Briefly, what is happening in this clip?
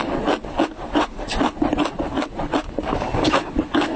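Ice chunks dusted with matcha powder being bitten and chewed close to the microphone: a dense, continuous run of sharp cracks and crunches.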